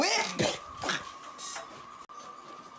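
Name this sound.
human voice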